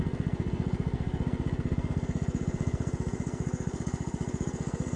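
Honda C90 step-through motorcycle's single-cylinder four-stroke engine running steadily while riding, its exhaust beating fast and even.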